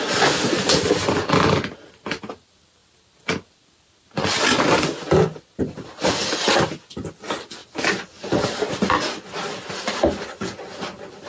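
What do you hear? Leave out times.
Paper and cardboard rustling and crinkling in irregular bursts with small knocks, as a book in a paper sleeve and paper-wrapped gifts are handled and lifted out of a cardboard box.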